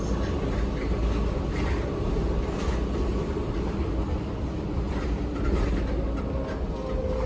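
Cabin noise of a moving New Flyer DE60LFR articulated diesel-electric hybrid bus, with its Cummins ISL diesel and Allison EP50 hybrid drive: a steady low rumble from the drivetrain and road, with short rattles every second or so.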